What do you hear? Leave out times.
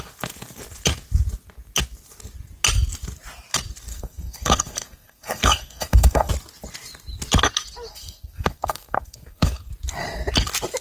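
Chopping wood with a hand tool.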